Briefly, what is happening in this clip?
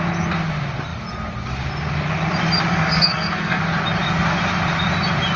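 Komatsu D65PX bulldozer's diesel engine running under load.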